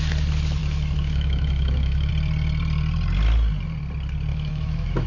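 Off-road Jeep's engine running with a steady low rumble, swelling briefly about three and a half seconds in, then easing off.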